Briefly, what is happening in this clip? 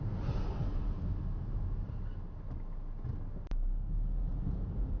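Car heard from inside the cabin while driving: a steady low rumble of engine and tyre noise.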